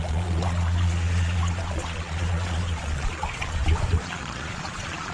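Shallow river current rushing and rippling over rocks, a steady wash of water. A low rumble sits under it and eases off about three and a half seconds in.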